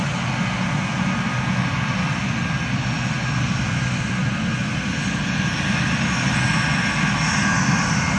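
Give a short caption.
Boeing C-17A Globemaster's four turbofan engines running on the ground.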